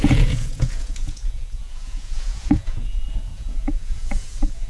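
Irregular light knocks and clicks, roughly one or two a second, over a steady low hum.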